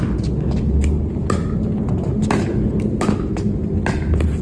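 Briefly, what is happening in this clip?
Pickleball rally.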